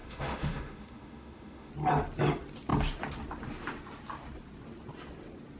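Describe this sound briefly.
Young dog giving short barks and yips while playing with a ball.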